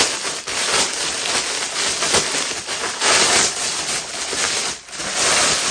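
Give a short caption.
Thin clear plastic packaging bag crinkling and crackling as it is handled and a plastic microwave splatter cover is pulled out of it, with several sharper, louder crackles.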